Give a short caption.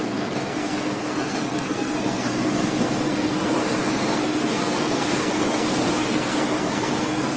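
A small motorboat's engine running steadily, a constant drone, with water and wind rushing past the hull.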